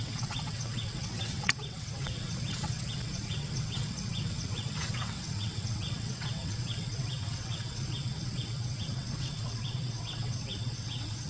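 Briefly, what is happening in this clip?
Forest ambience: a steady high-pitched insect buzz with a rapid, even pulsing chirp, over a low steady rumble.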